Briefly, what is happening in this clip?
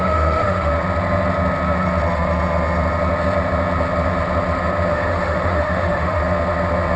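Blade 350QX quadcopter's brushless motors and propellers whining steadily as it hovers, heard through its onboard camera.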